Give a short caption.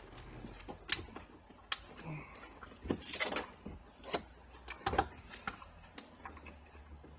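Scattered plastic clicks, knocks and rustling as hands work under a Ford ZX2's dashboard, prying a trim cover loose.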